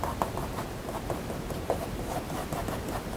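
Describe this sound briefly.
Pencil sketching on drawing paper.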